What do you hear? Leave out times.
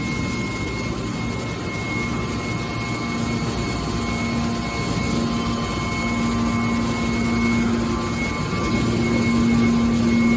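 Horizontal hydraulic scrap metal baler running, its hydraulic pump working under changing load as the press pushes out a compacted bale of metal scrap.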